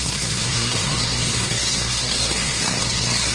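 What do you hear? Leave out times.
AC TIG welding arc on aluminium plate running without a break through a fillet weld: a steady, loud electric buzz with a hiss above it.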